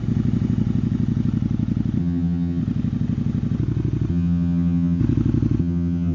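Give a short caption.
Harley-Davidson V-Rod Muscle's 1250 cc Revolution V-twin idling through new slashcut stainless slip-on silencers, giving a deep thump.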